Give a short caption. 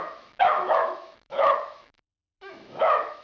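A dog barking repeatedly: about sixteen sharp barks in four short bursts of three to five, with brief pauses between the bursts.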